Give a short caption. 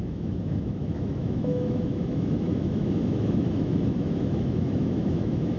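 Airbus A319 cabin noise heard from a window seat.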